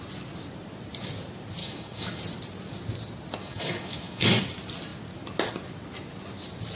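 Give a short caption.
Hands rubbing a dry spice rub into raw rump steak on a bamboo cutting board: faint, soft rubbing and patting of wet meat.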